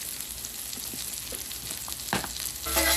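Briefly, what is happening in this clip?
Metal griddle spatula and bench scraper scraping and clanking on a hot steel flat-top griddle while tossing sizzling potatoes.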